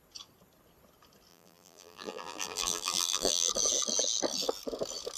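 Water rushing and splashing along the hull of a moving wooden fishing boat, a loud hiss with crackling spatter that comes in about two seconds in, after a quiet start with one faint click.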